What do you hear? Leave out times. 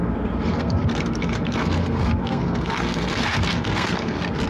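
Handling noise from charcoal and fire-starter paper being arranged in a grill before lighting.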